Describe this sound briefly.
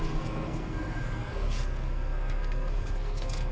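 Valtra N91 tractor's diesel engine running steadily under load while pulling a plough, heard from inside the cab.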